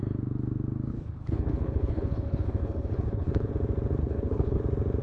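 ATV engine running: a steady engine note that changes abruptly about one and a half seconds in to a louder, evenly pulsing idle close to the microphone.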